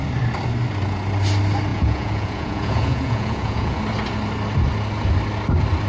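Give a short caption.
International garbage truck with a McNeilus rear-loader body.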